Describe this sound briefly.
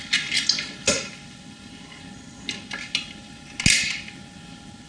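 Hard clicks and clatter of a multimeter and its test leads being handled and set down on a workbench.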